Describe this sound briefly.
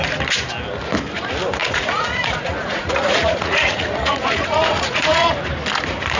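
Outdoor chatter of players and onlookers, with many sharp clicks and knocks of hockey sticks and ball on asphalt.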